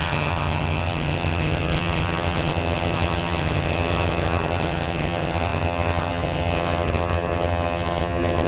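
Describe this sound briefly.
Four Pratt & Whitney F117 turbofans of a Boeing C-17A Globemaster III running at high power in reverse thrust to back the aircraft up, a loud steady roar.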